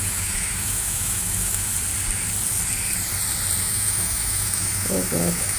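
Chopped onions frying in hot oil in a kadai, giving a steady sizzle as they cook toward pink and soft.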